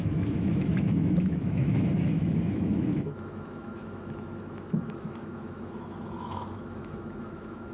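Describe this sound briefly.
Running noise inside a moving passenger train carriage: a loud, steady rumble of wheels on rails.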